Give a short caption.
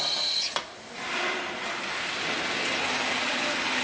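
Steady workshop noise of an assembly floor.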